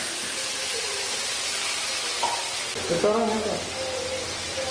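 Chopped onions frying in hot oil in a metal kadai: a steady sizzling hiss as they begin to sauté.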